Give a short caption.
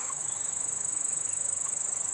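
Steady high-pitched insect chorus, an unbroken trill.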